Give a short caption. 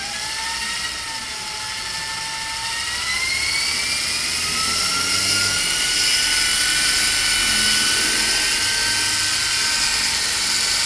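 E-Sky Honey Bee fixed-pitch electric RC helicopter spooling up and lifting off.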